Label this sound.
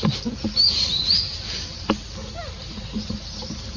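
bird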